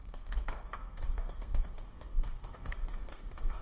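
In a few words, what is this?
paintball gun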